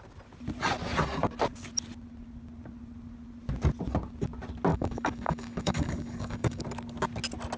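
A run of sharp knocks, clicks and clinks as a metal table-leg frame, clamps and hand tools are handled on a plywood table top, over a steady low hum that starts under a second in.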